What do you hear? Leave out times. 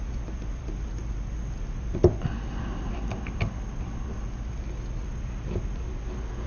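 X-Acto knife cutting the gel sealant away from the inside edge of a Dodge JTEC engine computer's aluminum case: faint scraping with a few sharp clicks of the blade against the metal case.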